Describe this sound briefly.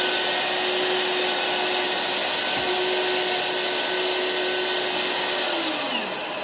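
Plunge router running at full speed while cutting a dado through plywood, with a dust extractor drawing through its hose.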